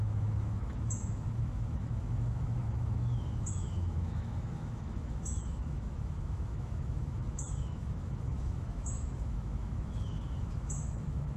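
Birds calling: short high chirps repeat every second or two, with a few fainter downward-sliding notes, over a steady low rumble.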